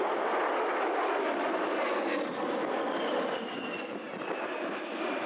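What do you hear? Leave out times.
Twin General Electric TF34 turbofans of an A-10 Thunderbolt II as the jet passes close overhead.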